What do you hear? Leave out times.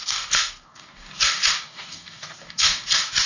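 Black plastic toy rifle being worked and fired.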